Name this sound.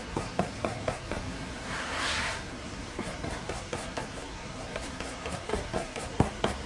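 pencil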